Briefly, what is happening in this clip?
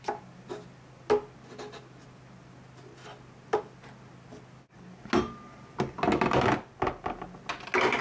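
Hard plastic toy pots, pans and bowls knocking and clattering as they are set into a plastic storage bin, in scattered clusters of knocks with pauses between, over a faint steady low hum.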